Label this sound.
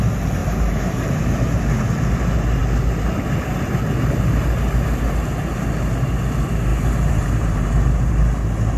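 boat engine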